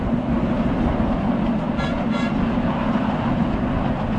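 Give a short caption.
Miniature ride-on train running along its track, heard from aboard: a steady running noise from the wheels and running gear.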